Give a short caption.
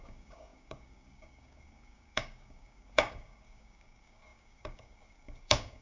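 Plastic screen bezel of a ThinkPad T400s laptop lid snapping loose at its clips as it is pried off by hand. There are four sharp snaps at uneven intervals with fainter ticks between them; the last two snaps are the loudest.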